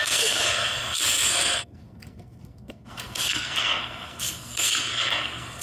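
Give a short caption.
Mock gunfire from toy guns.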